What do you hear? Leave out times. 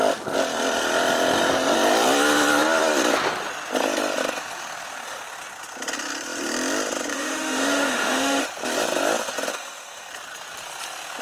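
Enduro motorcycle engine heard from the rider's onboard camera, revving up hard in surges and easing off between them, the pitch wavering over the bumps of the track.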